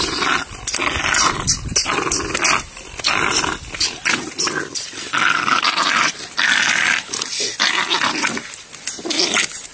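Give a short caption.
Three-month-old pitbull puppy growling in short repeated bouts.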